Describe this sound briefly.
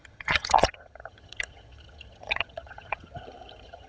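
Underwater sound picked up through a GoPro's waterproof housing while snorkelling: muffled sloshing and gurgling of water.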